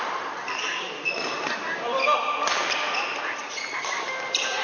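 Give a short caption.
Badminton rally.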